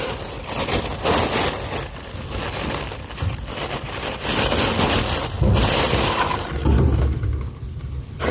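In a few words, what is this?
plastic sheet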